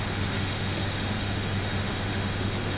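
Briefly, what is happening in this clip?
Water spray from a Belanger Saber touch-free car wash hitting the car's body and rear window, heard from inside the cabin over a steady low hum.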